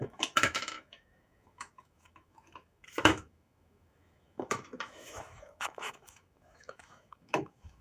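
Irregular clicks, taps and rustling from a phone being handled and moved about, with fingers and clothing rubbing close to its microphone; the loudest knocks come about half a second in and about three and a half seconds in.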